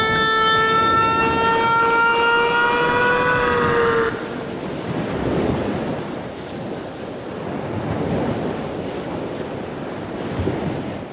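A steady high whine with overtones rises slightly in pitch and cuts off abruptly about four seconds in. After it, small waves wash on the beach, with wind on the microphone.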